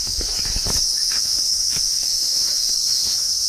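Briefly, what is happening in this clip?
A steady, high-pitched chorus of calling insects, with footsteps crunching irregularly on a stony dirt track.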